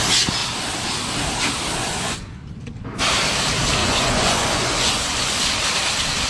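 Hard, hissing spray of water, cutting out for under a second about two seconds in and then resuming, with a low rumble continuing underneath.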